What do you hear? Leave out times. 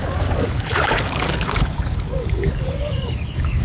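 Hands sloshing and splashing in shallow stream water while groping under the bank for fish.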